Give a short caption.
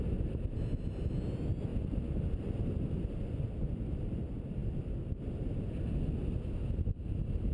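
Airstream buffeting the microphone in paraglider flight.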